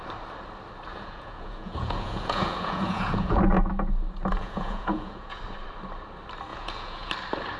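Ice-hockey skates scraping and carving on rink ice, with sharp clacks of sticks and puck. The loudest flurry of scraping comes about halfway through, as players crowd in close.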